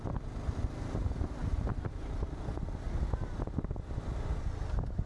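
Wind rushing over the microphone on top of the steady rumble of a moving vehicle and road, with a few short knocks.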